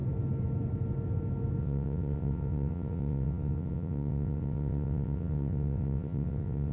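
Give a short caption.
Cabin noise of an Airbus A319 airliner on approach: steady jet engine and airflow noise with a low rumble and a few constant whining tones.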